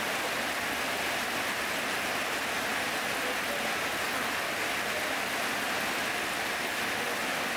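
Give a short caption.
Heavy rain falling steadily in a dense, even hiss.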